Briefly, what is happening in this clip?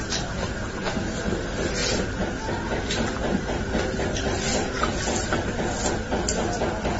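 Cooked rice being mixed and squished by hand on a steel plate, with wet chewing and mouth sounds and scattered light clicks.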